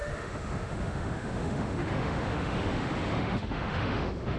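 Heavy wind buffeting on the microphone while riding a Razor MX500 electric dirt bike. Just at the start, the electric motor's rising whine fades out under the wind.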